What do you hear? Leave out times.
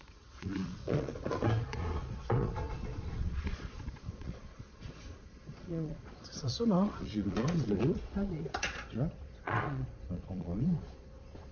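Scattered light clinks, knocks and scrapes of dishes, cutlery and a metal pizza peel over a faint steady hiss.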